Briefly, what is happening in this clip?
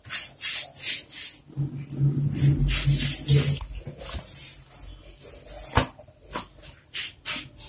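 Fingers rubbing a ghee and cornflour paste over a rolled dough disc.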